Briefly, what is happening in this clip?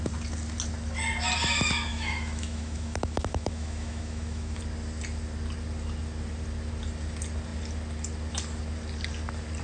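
A steady low hum runs underneath.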